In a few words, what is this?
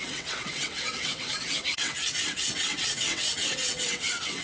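knife sharpening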